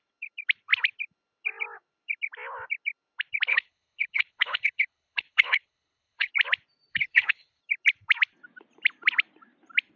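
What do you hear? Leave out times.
Quail calling over and over: short, sharp, high notes that come in quick clusters of two or three.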